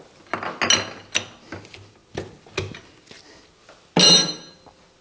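Steel lathe quick-change tool holders clinking and knocking against each other and their rack as one is lifted off, a string of light knocks followed by one loud metal clank that rings briefly about four seconds in.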